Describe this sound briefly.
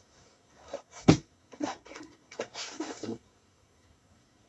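Craft supplies being rummaged and handled: faint rustling and small knocks.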